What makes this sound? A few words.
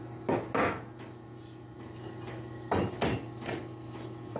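arc welder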